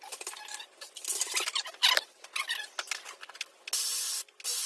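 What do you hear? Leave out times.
Sped-up time-lapse workshop audio: rapid clinks and clatter of hand tools and parts as the front of an Ecotec four-cylinder engine is torn down for a timing chain job.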